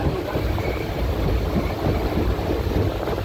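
Running noise of a moving passenger train heard from inside the carriage: a steady low rumble and rattle, with wind buffeting the microphone and a sharp knock about three seconds in.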